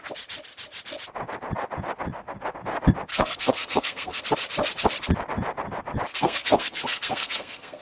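Rapid scratching and rubbing, a quick run of short strokes, turning sharper and duller in turns every second or two.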